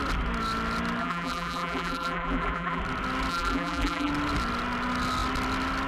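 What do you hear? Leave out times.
Rally car engine heard from inside the cabin at speed.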